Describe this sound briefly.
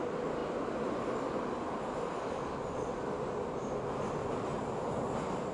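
81-717/714 metro train heard from inside the car while accelerating away from a station.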